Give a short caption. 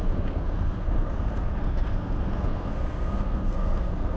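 Steady low drone inside a Volvo semi-truck's cab at highway speed: engine and road noise with no change in pace, and a few faint clicks here and there.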